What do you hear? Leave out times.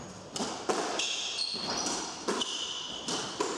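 A squash rally.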